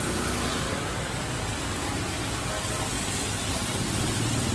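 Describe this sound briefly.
City traffic on a wet road: motorbikes and cars passing, with tyres hissing on the wet asphalt and a low engine hum.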